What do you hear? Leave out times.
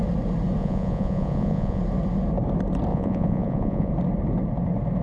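Steady, loud rumble of wind buffeting the microphone as the bicycle race goes on, mixed with road noise.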